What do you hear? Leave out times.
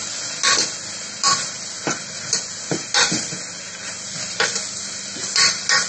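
Metal ladle scraping and clicking against the side and base of a stainless steel pressure cooker as onions and tomato are stirred.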